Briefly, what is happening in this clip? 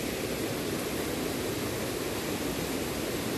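Steady, even rush of flowing water with a hiss over it, unbroken throughout.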